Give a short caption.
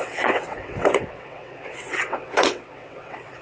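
Cardboard box of a computer power supply being opened and handled: irregular knocks, scrapes and rustles of cardboard and paper with short quiet gaps between them.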